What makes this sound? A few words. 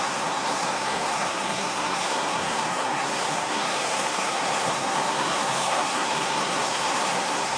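gas torch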